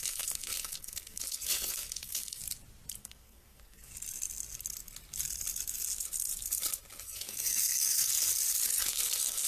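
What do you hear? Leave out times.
Utility-knife blade scraping and cutting into dry bar soap, with small scored cubes of soap crumbling off in crisp, crackly bursts.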